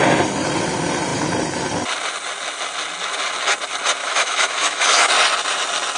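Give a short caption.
Oxy-fuel gas welding torch (Donmet 132A micro) burning steadily with a dense hissing flame noise while a pipe joint is welded.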